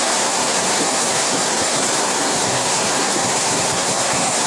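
Muddy flash-flood torrent rushing down a stream channel: a loud, steady rush of churning water.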